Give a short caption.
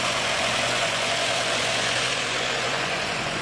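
Ford Model T four-cylinder side-valve engines running at low speed as the cars drive past one after another.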